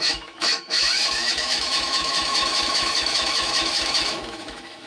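Electric starter cranking a high-compression diesel engine converted to run on woodgas, without it catching: two short bumps, then about three seconds of cranking with a whine and a fast, even chug of compression strokes that winds down near the end. The battery is too flat to start the engine.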